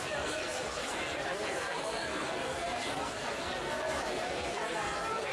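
Chatter of a large marching crowd: many voices talking at once in overlapping, indistinct conversation, at a steady level.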